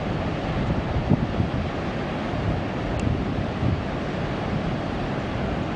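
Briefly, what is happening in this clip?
Rough high-tide surf breaking along the beach, with wind buffeting the microphone.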